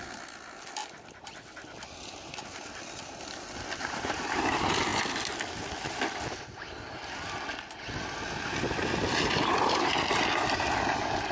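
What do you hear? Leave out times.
Traxxas Slash 4x4 VXL RC truck driven hard on dirt: its brushless motor whines, rising and falling with the throttle, over tyres scrabbling and spraying loose dirt.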